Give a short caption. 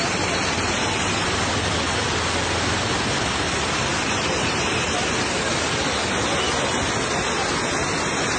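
Muddy river in flood rushing and churning below a bridge: a loud, steady noise of fast water.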